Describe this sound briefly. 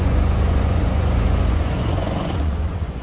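Mokai motorized kayak's small gasoline engine running steadily under way, its pitch stepping up and down a few times with the throttle.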